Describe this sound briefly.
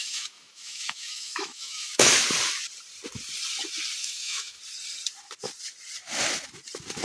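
Leaves and twigs of thick undergrowth rustling and crackling as a person pulls at plants and tramples through the brush, with many irregular small snaps.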